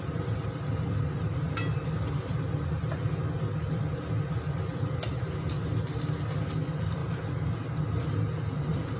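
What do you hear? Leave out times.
Metal tongs clicking against a pan as lettuce is turned in boiling water, over a steady low rumble from the stove.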